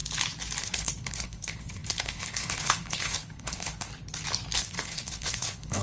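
Yu-Gi-Oh booster pack's foil wrapper crinkling in the fingers as it is torn open, a dense, irregular crackle.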